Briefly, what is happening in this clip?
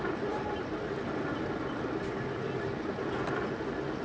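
Delta 3D printer running mid-print: a steady hum from its stepper motors and fan.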